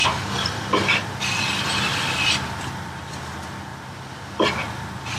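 Hand plane making a light test stroke along a board's edge, a soft hiss of the iron taking a very fine shaving after the blade has been advanced slightly. A few light knocks come before and after the stroke.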